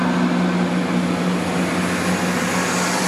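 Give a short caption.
Class 170 Turbostar diesel multiple unit pulling away.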